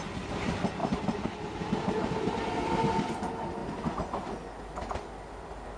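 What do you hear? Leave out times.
A MEMU electric multiple-unit train passing close by, its wheels clattering quickly over the rail joints.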